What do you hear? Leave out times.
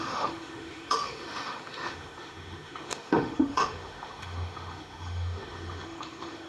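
Metal spatula stirring a thick meat curry in a metal pot, the wet gravy squelching.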